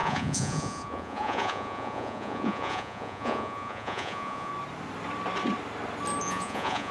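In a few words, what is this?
reversing alarm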